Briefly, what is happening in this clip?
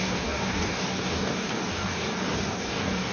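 Consul 13 kg top-load washing machine filling its tub with water.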